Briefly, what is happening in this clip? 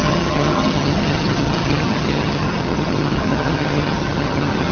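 Tram rolling past with a steady low rumble.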